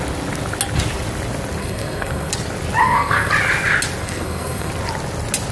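A steel ladle clinking against the wok and bowl now and then as soup is ladled out, with liquid pouring. About three seconds in, a short animal call lasting about a second is the loudest sound.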